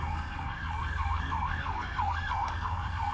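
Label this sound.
siren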